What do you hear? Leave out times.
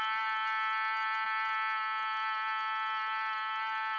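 A quiet, steady hum held on one unchanging pitch: bhramari pranayama, the humming 'bumblebee breath' made on a slow exhale.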